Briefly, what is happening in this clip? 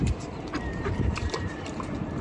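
Ducks quacking over a steady low rumble on the microphone.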